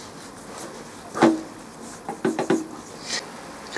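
Light metal knocks and clinks as a four-jaw chuck is spun by hand onto the threaded spindle of a Vertex dividing head: one sharper knock with a short ring about one and a half seconds in, then a quick run of three or four smaller ones a second later.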